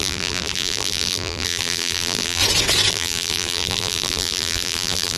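Hand rubbing over drawing paper, smudging the coloured-pencil shading: a faint steady hiss with a short break about one and a half seconds in, stopping just before the end.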